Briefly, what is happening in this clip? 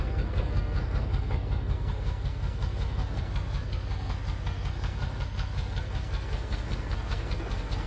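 Old Massey Ferguson backhoe's engine running steadily with a rapid, even beat.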